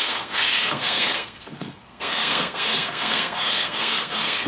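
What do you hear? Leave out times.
Wooden hand sanding block with sandpaper rubbed back and forth along a wooden board.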